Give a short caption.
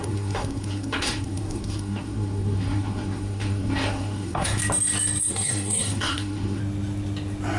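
Metal chains and an iron weight plate clinking and rattling as a chain-loaded grip handle is lifted and lowered.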